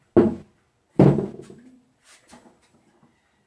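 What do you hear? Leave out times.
Knocks and taps of a stretched canvas being set down and handled on a plastic-covered table.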